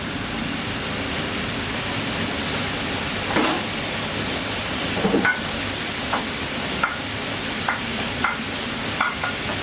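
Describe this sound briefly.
Garlic chicken tikka curry sizzling steadily in a metal frying pan on a gas burner. A metal spoon scrapes and clinks against the pan now and then as the curry is stirred.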